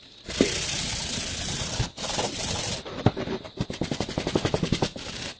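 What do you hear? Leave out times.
Sandpaper rubbing back and forth over a rusty steel hand saw blade, taking the rust off: a scratchy rubbing in long stretches, broken by short pauses.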